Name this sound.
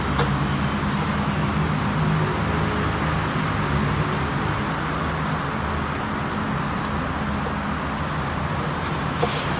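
traffic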